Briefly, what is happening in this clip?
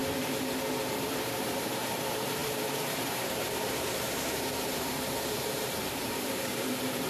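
Counter-rotating brush carpet machine running as it is pushed over frieze carpet: a steady motor hum with the brushes scrubbing through the pile.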